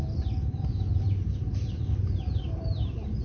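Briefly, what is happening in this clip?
Chicks peeping.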